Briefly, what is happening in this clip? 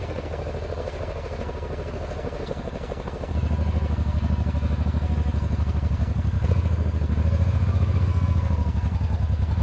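Honda Transalp XL700V's V-twin engine idling.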